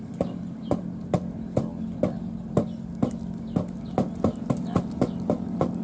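Rubber flip-flop slapping rhythmically as it is flapped to fan a small cooking fire under a coffee pot, about two to three slaps a second, getting quicker after the middle, over a steady low hum.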